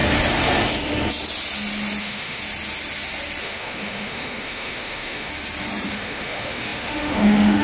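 Blister-packaging thermoforming machine running with a steady mechanical hiss. A short low hum recurs a couple of times, and a lower rumble drops away about half a second in.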